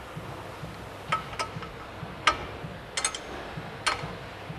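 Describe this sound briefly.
Hand tools clicking and clinking on metal as suspension bolts are tightened by hand with wrenches and a ratchet: scattered sharp metallic clicks, some in quick little runs, with pauses between.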